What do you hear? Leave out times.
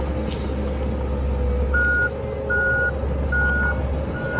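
Komatsu D31EX crawler dozer's diesel engine running steadily as it works.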